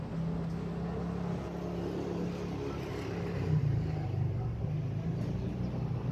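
Diesel engine of an approaching train running with a steady low hum, swelling briefly about three and a half seconds in.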